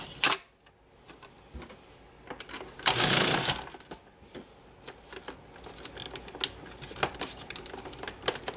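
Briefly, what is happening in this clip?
Cuisinart food processor chopping shredded cabbage, its motor run in short pulses, with sharp plastic clicks and knocks from the bowl and lid between.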